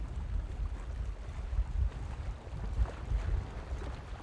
後寮漁港, Baisha Township - Windy
On the bank, Waves and tides, Windy
Zoom H6 + Rode NT4
22 October, ~12:00